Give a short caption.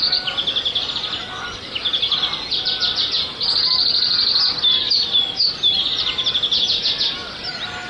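Small birds singing.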